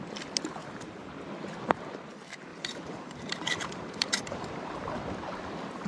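Knife clicking and scraping against scallop shells as they are shucked: a scattering of short, sharp clicks over a steady background hiss.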